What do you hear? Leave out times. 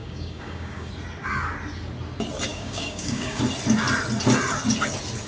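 Kitchen sounds of cooking at a stove: a metal utensil clinking and scraping against a pan.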